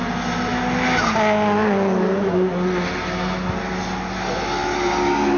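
Several historic racing cars' engines running hard as they pass through a corner, their notes overlapping. The pitch dips about half a second in as they slow or change gear, then climbs again under acceleration.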